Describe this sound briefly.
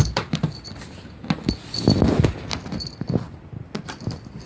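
A kitten playing on a laminate floor.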